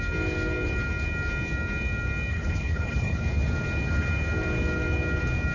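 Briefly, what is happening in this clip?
Freight train rolling past close by: autorack cars running over the rails with a steady low rumble. The grade-crossing signal bell rings throughout.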